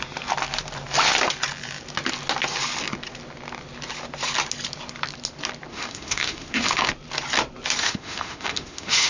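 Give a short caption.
Danner Mountain Light hiking boots stomping on and crushing drinking cups: irregular crunching and crackling in clusters, with a few sharper, louder crunches.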